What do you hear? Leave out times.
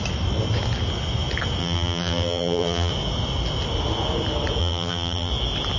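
Steady chorus of night insects: a continuous high, shrill trilling drone with no breaks.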